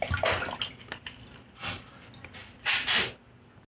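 Last of the diesel dripping and trickling from a bottle into a plastic bucket of crushed mothballs, a quick run of small drips that thins out to scattered ones. Near the end come two short, louder noises of handling.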